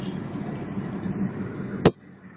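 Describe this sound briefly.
Car engine idling, heard from inside the cabin as a steady low rumble.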